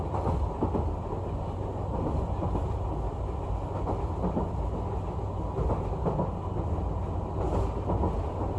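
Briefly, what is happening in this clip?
Chikuho Electric Railway 3000 series electric car running along the line, heard from on board: a steady rumble of wheels on rails, with now and then a sharp click as the wheels pass over rail joints.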